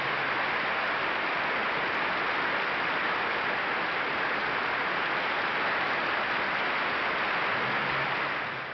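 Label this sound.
audience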